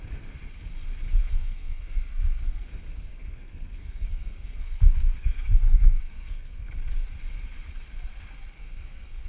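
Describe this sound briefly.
Wind buffeting the microphone of a mountain biker's action camera during a fast descent on dirt singletrack, in uneven gusts, with the bike's tyres and frame rattling over the trail.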